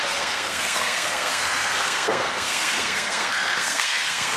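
Ice hockey game sounds in a rink: a steady hiss of skates on the ice and crowd noise, with a single sharp knock about two seconds in.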